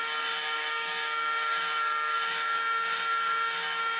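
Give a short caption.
Motor and gears of an RC Tamiya King Hauler dump truck's hoist whining steadily as the half-round dump box lowers. The whine cuts off suddenly as the box comes fully down.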